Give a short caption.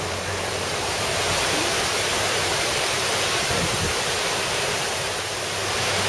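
Mountain torrent's water rushing over a gravel and rock bed.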